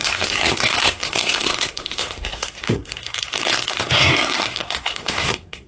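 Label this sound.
packaging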